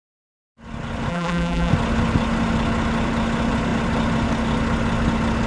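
About a second of silence, then a steady engine hum with a constant low drone fades in and holds, like a vehicle idling.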